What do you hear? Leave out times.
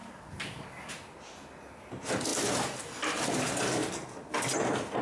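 Wardrobe doors being pulled open, with several sharp knocks and bumps.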